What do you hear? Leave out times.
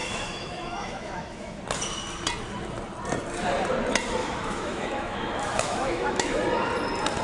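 Badminton rackets striking shuttlecocks in a multi-shuttle drill.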